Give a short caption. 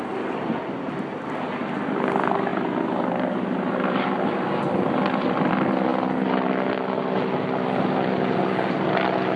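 Military helicopters flying overhead.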